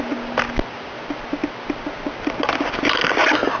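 Camera handling noise: a single sharp click about a second in, then faint scraping and small clicks, growing busier near the end.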